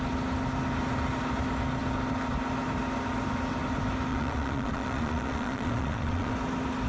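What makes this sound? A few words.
street noise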